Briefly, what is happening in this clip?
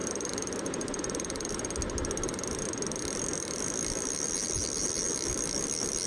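A spinning reel is ratcheting steadily while a strong hooked fish, which the angler takes for a pike, pulls against the line.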